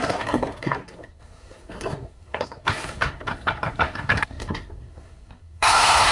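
Plastic PVC pipe fittings clattering in a plastic tub as it is moved. This is followed by a run of metal clicks and knocks as a bench vise is cranked shut on a nail gun. About five and a half seconds in, an electric drill starts with a loud, steady whir, drilling out the nail gun's nose.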